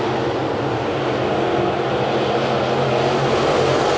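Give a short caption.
A field of dirt late model race cars running laps together, their 602 crate V8 engines blending into one steady drone that grows gradually louder through most of the stretch.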